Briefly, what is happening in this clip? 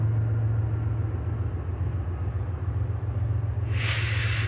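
Mid-train distributed-power GE diesel locomotives (Dash 9-44CW and ES44 units) of a long double-stack container train passing close by, their engines running with a steady, loud low drone.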